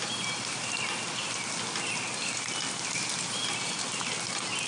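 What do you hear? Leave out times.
Outdoor ambience: small birds chirping over a steady hiss.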